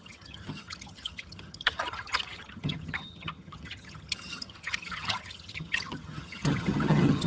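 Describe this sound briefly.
Canoe paddling: paddle strokes with water trickling and lapping along the hull.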